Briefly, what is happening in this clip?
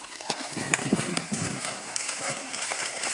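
A dog trotting through shallow surf on wet sand, with irregular paw thumps and splashes over the hiss of small waves washing in.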